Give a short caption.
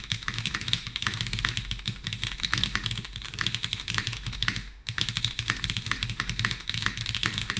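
Steady fast typing on a TGR Jane v2 CE mechanical keyboard: lubed, diamond-polished Cherry MX Black linear switches in an aluminium plate on an O-ring mount, with GMK keycaps. The keystrokes run together with a few brief pauses.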